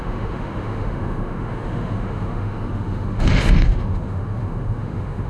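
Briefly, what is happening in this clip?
Alfa Romeo 156 being driven along at road speed, heard from inside the cabin: steady engine, tyre and wind noise.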